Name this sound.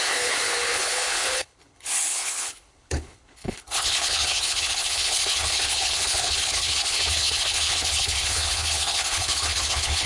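hand sanding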